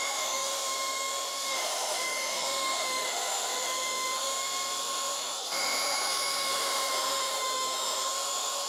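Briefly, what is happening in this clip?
Milwaukee M18 FUEL cordless plunge saw (M18 FPS55) running at full speed and cutting along its guide rail through a wood-veneered board.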